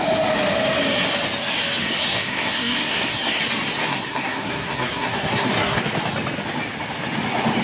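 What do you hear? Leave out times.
Express train of LHB passenger coaches passing at speed behind an electric locomotive.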